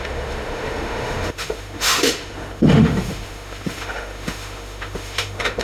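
Knocks and clatter of things being handled: a couple of sharp clicks, then a heavy thump about two and a half seconds in with a brief low ring. Light taps and rattles follow, ending as a cordless drill is lifted off a wall tool rack.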